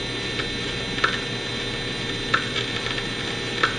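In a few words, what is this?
RF meter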